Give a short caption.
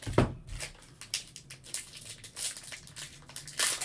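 Foil-wrapped 2021 Panini Score football card packs crinkling as they are handled and stacked, with a few light knocks.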